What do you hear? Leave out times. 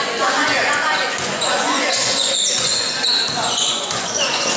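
Indoor basketball game: the ball bounces on the hardwood court amid players' shouts, all echoing in a large gym.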